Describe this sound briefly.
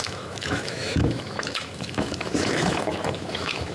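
Close-miked eating sounds from several people eating with their hands: chewing, lip smacks and wet mouth clicks as they tear into fried whole chicken and rice.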